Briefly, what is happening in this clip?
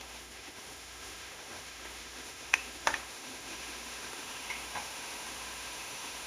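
Shrimp and chopped vegetables sizzling steadily in a ceramic nonstick pan as the last of the liquid cooks off.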